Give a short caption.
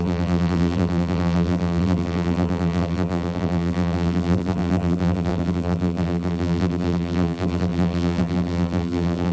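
Motorcycle engine running at a steady road speed under wind rush, heard from on board the bike; the engine note drifts slightly up and down with the throttle.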